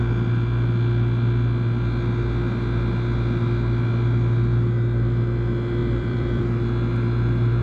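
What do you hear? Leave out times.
Outdoor air-conditioner condensing unit running: the compressor and condenser fan make a steady, even hum. The system is overcharged and pulling high amps while refrigerant is slowly bled off its high side.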